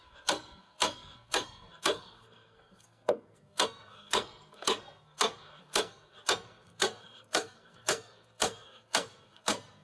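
Steady hammer blows driving a long wooden peg into a drilled hole in a timber post, about two strikes a second, some twenty in all, with a brief pause a little after one and a half seconds in.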